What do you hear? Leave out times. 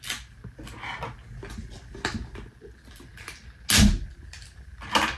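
Scattered clicks and knocks of vinyl figures being moved and set down inside a clear plastic storage tub.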